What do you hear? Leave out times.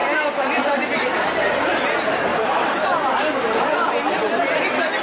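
Several people talking over one another: steady overlapping chatter of a small group.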